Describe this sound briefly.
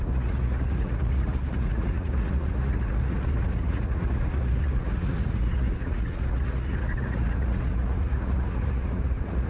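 Kymco Xciting 500 maxi-scooter's 500cc engine running steadily while riding, under a constant rush of noise.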